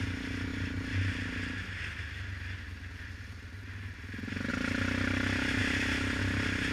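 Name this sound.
ATV engine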